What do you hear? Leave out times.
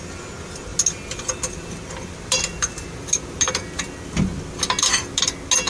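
Irregular metallic clicks and clinks of a hand wrench on the bolts joining the propeller shaft flange to the parking brake drum.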